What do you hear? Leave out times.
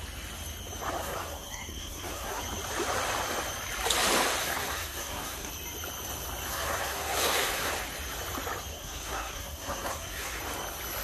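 Wind on the microphone with a constant low rumble, over small waves washing on a sandy shore.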